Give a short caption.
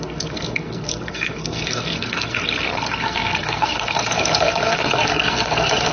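About a cup of water poured from a glass measuring cup into the plastic water reservoir of a vintage Hamilton Beach drip coffee maker.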